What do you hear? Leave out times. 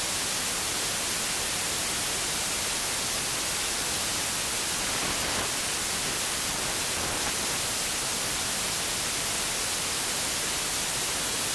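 Loud, steady static hiss like white noise that covers the whole sound track, with no other sound standing out from it.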